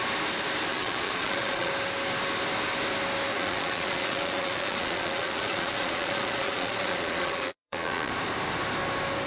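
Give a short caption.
Ship's engine-room machinery running.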